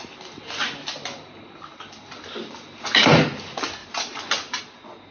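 Scattered taps, scuffs and clicks of a toddler and a Shiba Inu moving about on a laminate floor, with one louder thump about three seconds in, likely the toddler dropping to sit on the floor, followed by a quick run of sharp clicks.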